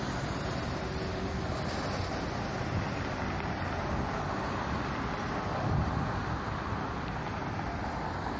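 Steady rush of wind on the microphone over city street traffic, heard while moving along the road, with a slightly louder low swell about five and a half seconds in.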